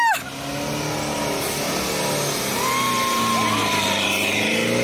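A vehicle engine running, its pitch climbing slowly as it revs up. It opens with a short, loud, shrill whoop that rises and falls, and a brief thin high tone sounds about three seconds in.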